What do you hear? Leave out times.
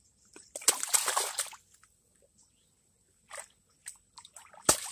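Shallow water sloshing and splashing in irregular bursts with short pauses between, as a carpet-lined gold sluice board is dipped, shaken and rinsed, washing the concentrate into a gold pan.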